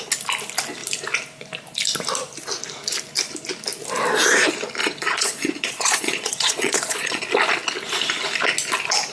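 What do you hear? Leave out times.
Close-miked eating of spicy ramyeon noodles and dumplings: irregular chewing, slurping and wet mouth sounds with many sharp clicks, over a faint steady hum.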